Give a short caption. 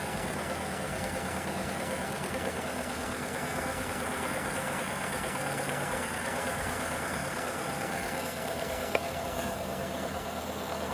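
Four-cylinder carbureted gasoline engine idling with glow plugs in place of its spark plugs, the mixture lighting off the hot plugs instead of a spark. It runs steadily.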